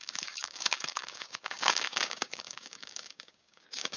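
Paper crinkling and rustling as packing tissue paper and a card's envelope are handled. The crackles are quick and irregular, loudest about two seconds in, with a short burst just before the end.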